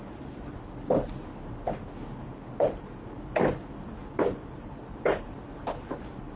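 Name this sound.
footsteps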